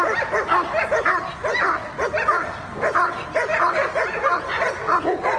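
German shepherd barking rapidly and without a break, two or three barks a second, as a guard dog challenges a helper holding a bite sleeve in protection work.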